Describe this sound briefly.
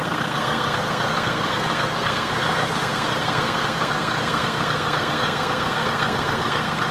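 KiHa 104 diesel railcar's DMH17B straight-eight diesel engine idling steadily with the car standing still.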